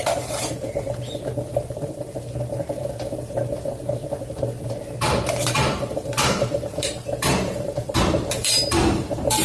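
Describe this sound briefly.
A spatula scrapes and stirs thick roasting gram flour and ghee in a stainless steel pan. It knocks against the pan in two clusters.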